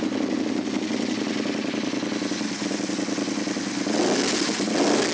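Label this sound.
motorcycle engine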